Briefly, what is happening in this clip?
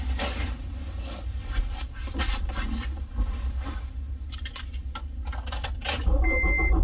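Rustling and scraping of clothing and bedding, with light knocks, as someone climbs through a car's cabin to the driver's seat.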